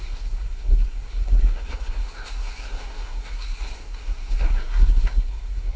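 Wind buffeting the camera microphone: a low, gusty rumble that swells and eases.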